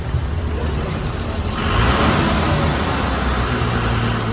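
Eicher bus's diesel engine idling with a steady low rumble. About two seconds in, a loud steady hiss starts suddenly and holds for about three seconds before cutting off.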